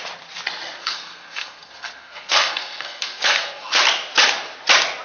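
Tippmann TPX paintball pistol firing a quick string of about six sharp pops, beginning about halfway in.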